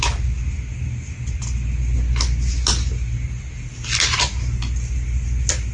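Fingers handling paper stickers and washi tape on a planner page: a scattered run of small clicks and taps as pieces are peeled and pressed down, the loudest about four seconds in.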